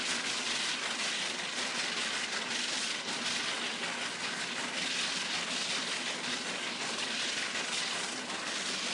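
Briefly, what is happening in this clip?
Steam-hauled train running, a steady loud rushing noise of the locomotive and cars on the track.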